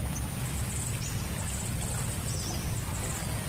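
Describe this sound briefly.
Riverbank ambience: scattered short bird chirps over a steady low rumble, with a constant thin high-pitched whine.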